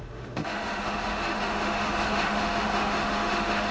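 A motor running steadily with a constant hum, starting abruptly about half a second in.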